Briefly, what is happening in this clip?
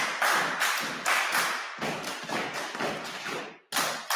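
A group doing body percussion together: rhythmic stomps on a wooden floor with hand claps and slaps, in fast phrases broken by short pauses.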